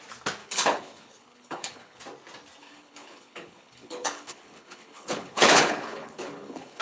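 Sheet-metal outer cover of a microwave oven being slid back and lifted off its chassis: clunks and knocks of the metal shell, with a longer scrape about five and a half seconds in.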